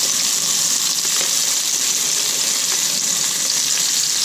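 Seasoned whiting fillets sizzling steadily in a hot, dry nonstick skillet with no oil or butter. A fork and spatula make a few light scrapes and taps as the fillets are turned.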